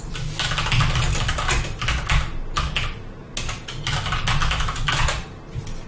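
Typing on a computer keyboard: quick runs of keystrokes broken by short pauses, starting just after the beginning and stopping shortly before the end.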